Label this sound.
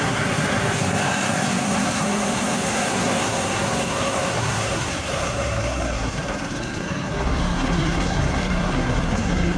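truck engine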